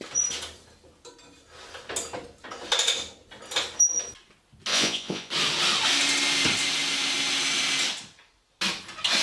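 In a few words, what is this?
power tool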